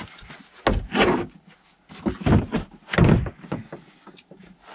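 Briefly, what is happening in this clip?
Plywood table top and 2x4 wooden leg being knocked and shifted into place on a car's cargo floor: a few dull wooden thunks and scrapes.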